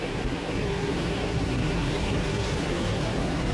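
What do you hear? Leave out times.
North Sea surf washing on the beach, with wind buffeting the microphone.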